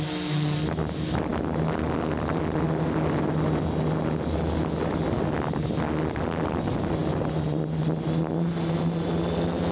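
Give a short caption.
DJI F450 quadcopter's four brushless electric motors and propellers buzzing steadily, as heard from the GoPro on its frame, with a thin constant high whine above the hum. The hum's pitch rises and falls slightly a few times as the throttle changes.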